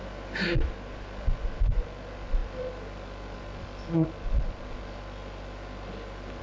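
A microphone being handled over the public-address system: a few dull thumps and a brief hiss about half a second in, over a steady electrical hum. The user is fumbling with settings he does not know.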